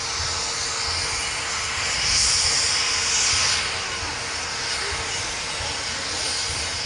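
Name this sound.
steam locomotive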